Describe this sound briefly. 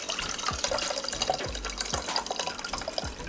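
Rinse water and cooked penne being tipped from a pan into a stainless steel mesh strainer, the water splashing and dripping through the mesh.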